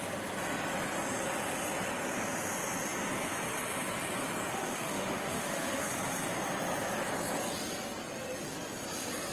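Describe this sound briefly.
Handheld butane blowtorch running with a steady hiss of the flame as it sears food.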